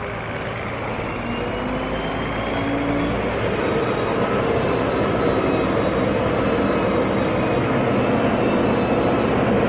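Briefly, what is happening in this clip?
Wheel loader's diesel engine running under load, its revs rising and falling as the grab works silage.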